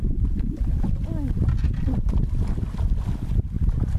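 Wind buffeting the microphone on an open boat, a loud, uneven low rumble, with faint voices under it.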